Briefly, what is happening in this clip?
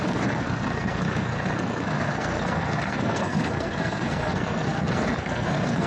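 Jeep engine running steadily as the jeep drives along a rough dirt track.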